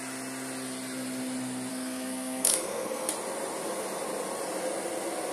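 Kirby Sentria upright vacuum cleaner's motor running with a steady hum. About halfway through there are two sharp clicks, after which the sound turns rougher and less even.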